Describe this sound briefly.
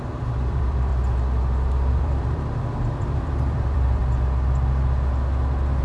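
Inside a car's cabin, the low rumble of the engine and tyres as the car pulls away and drives on.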